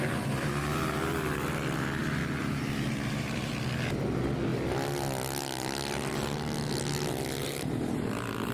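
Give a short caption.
Small single-cylinder four-stroke pit bike engines running on a dirt track, revving up and down as the bikes ride past, with the sound changing abruptly a few times.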